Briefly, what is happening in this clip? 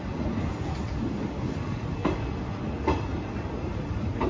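Passenger train rolling slowly through a station: a steady running rumble of the coach.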